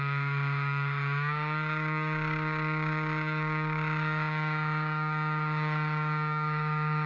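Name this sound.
electric motor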